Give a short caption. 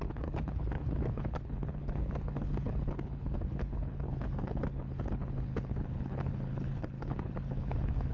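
Motorcycle engine running at highway speed, a steady low hum under heavy wind buffeting on the microphone.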